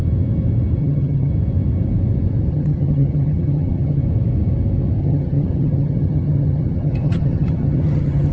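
Cabin noise of an Airbus A320 airliner in flight: the loud, steady rumble of the jet engines and rushing air heard from a window seat, with a faint steady hum over it. A few sharp clicks come near the end.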